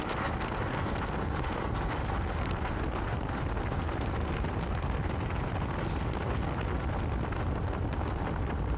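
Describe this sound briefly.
Wind rushing over the microphone of an electric scooter ridden at speed, a steady, unbroken noise heavy in the low end. A faint whine from the scooter's electric motor runs underneath.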